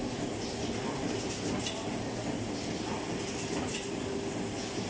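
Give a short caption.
A fully automatic wet wipes production line running.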